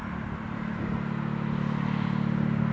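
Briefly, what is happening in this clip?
Eurocopter EC155 twin-turbine helicopter approaching to land.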